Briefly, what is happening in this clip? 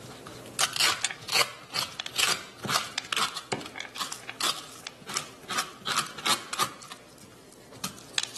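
Metal spoon scraping seeds and stringy pulp out of a halved spaghetti squash: a quick run of quiet, wet scrapes and soft tearing.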